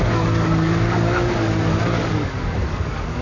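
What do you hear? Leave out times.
Can-Am Maverick side-by-side's Rotax V-twin engine driven hard, heard from inside the cabin, its revs climbing and dropping again and again through the gears and bends. A single sharp knock comes late on.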